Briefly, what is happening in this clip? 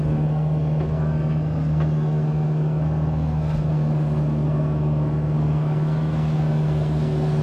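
Kubota mini excavator's diesel engine running at a steady speed, over the sound of water rushing through a breached beaver dam.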